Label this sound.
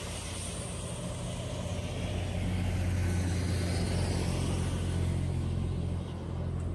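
engine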